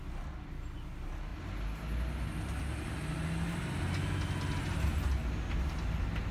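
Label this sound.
bus engine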